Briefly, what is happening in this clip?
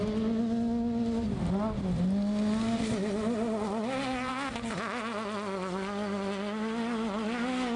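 Off-road rally buggy engine revving hard, its pitch dropping and climbing again several times as the driver lifts off and shifts.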